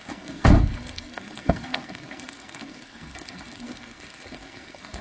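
A pickup truck's door slammed shut with a heavy thump, followed about a second later by a lighter knock.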